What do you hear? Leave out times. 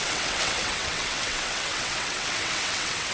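Castle Geyser erupting in its water phase: a steady rushing hiss of water and steam jetting from the cone, with water running down its sides.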